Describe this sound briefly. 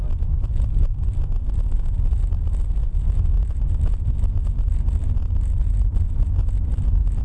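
Steady low rumble of a car's engine and tyres on the road, heard from inside the cabin while driving at a steady pace.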